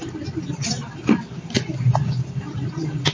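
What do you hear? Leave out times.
Seafood broth simmering in a wok with a low bubbling as sauces are added.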